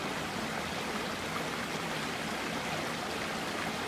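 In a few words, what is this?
creek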